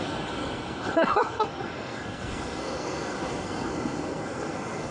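Steady wash of surf with wind on the microphone. About a second in, three short, loud, rising calls in quick succession stand out above it.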